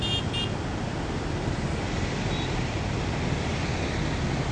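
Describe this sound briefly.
Steady rushing of heavy floodwater pouring through the barrage gates, mixed with the hum of road traffic.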